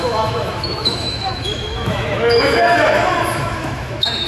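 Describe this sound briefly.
Indoor volleyball play in an echoing sports hall.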